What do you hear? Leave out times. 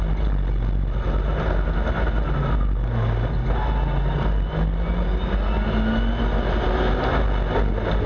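Off-road racing buggy's engine at speed, revving up and dropping back again and again as it accelerates and shifts gear, over a heavy low rumble on the onboard microphone.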